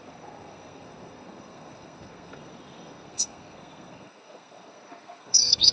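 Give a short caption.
Red-faced mousebird calling.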